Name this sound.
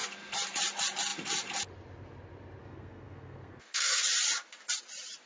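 spray can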